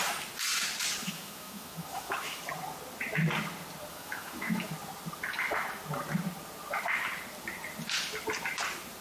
Sound effects > Animals
Woodpecker pecking bird